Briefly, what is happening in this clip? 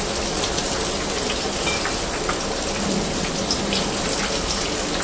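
Malai chicken kebabs deep-frying in a pan of hot oil: a steady sizzle with scattered small pops, the kebabs cooked through and being lifted out.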